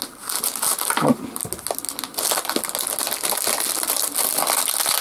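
Packaging crinkling and rustling in dense, irregular crackles as a boxed milk frother is unwrapped by hand.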